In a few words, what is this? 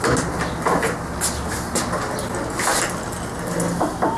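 knocks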